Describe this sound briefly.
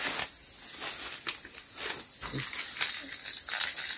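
Steady high insect chorus.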